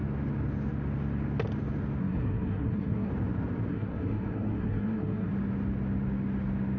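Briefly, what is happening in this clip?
Car driving at highway speed, heard from inside the cabin: a steady engine drone with road and tyre noise.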